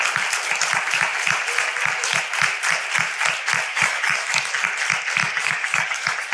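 Audience applauding: a dense, sustained spread of handclaps, with single sharp claps standing out.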